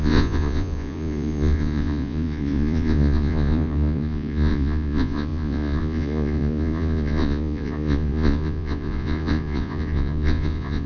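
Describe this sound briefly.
City street traffic with cars driving past, under a steady low rumble of wind on a moving microphone.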